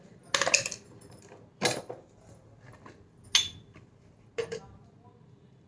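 Glass kitchen storage jars and lids being handled on a counter: four or five separate knocks and clinks about a second apart, one of them with a short glassy ring.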